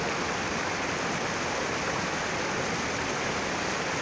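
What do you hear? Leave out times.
The Yauzlar, a mountain stream, rushing down over boulders in small cascades.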